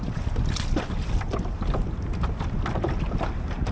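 Wind rumbling on the microphone, with small waves slapping irregularly against the hull of a fishing kayak.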